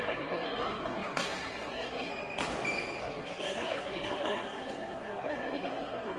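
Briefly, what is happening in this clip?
Badminton rackets striking a shuttlecock during a doubles rally in a large sports hall.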